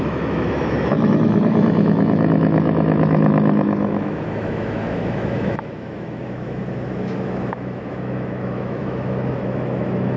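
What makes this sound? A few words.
truck engine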